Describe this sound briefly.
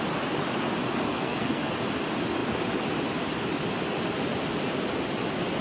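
Fast-flowing mountain stream rushing steadily.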